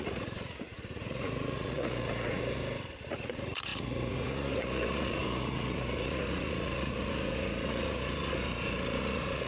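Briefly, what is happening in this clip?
Yamaha Riva scooter engine running under throttle as it is ridden off-road.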